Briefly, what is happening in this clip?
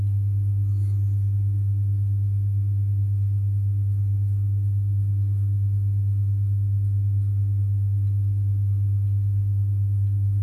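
Steady low electrical hum from a running homemade induction-coil heater and its power supply, on one pitch with faint higher overtones.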